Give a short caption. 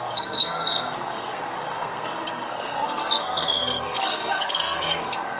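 Spider monkey giving high-pitched squeaky calls that fall in pitch.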